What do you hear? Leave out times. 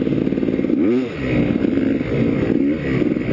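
Enduro dirt bike engine heard from the bike being ridden, revving up and down over and over as it climbs and picks its way along a rough dirt trail.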